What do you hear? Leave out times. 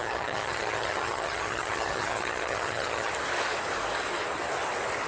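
Shallow river flowing: a steady, even rush of water.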